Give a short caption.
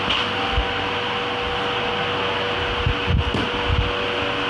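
A steady whirring hum throughout, with a few soft low thumps scattered through it.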